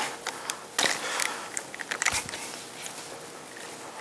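Ratchet wrench and socket clicking and clinking as a spark plug is worked loose from an outboard's powerhead: a handful of irregular sharp clicks, the loudest about a second in.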